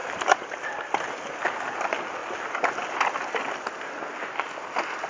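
Mountain bike rolling over a stony gravel trail: steady tyre noise with the bike rattling and knocking irregularly over the rocks.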